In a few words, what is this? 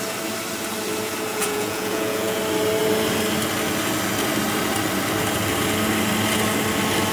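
hand blender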